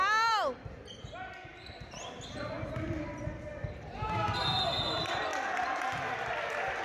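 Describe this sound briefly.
Basketball game in a gym: a ball bouncing, sneakers squeaking on the hardwood floor and crowd voices, all echoing in the hall.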